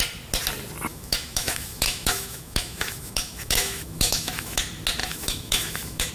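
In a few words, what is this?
ratchet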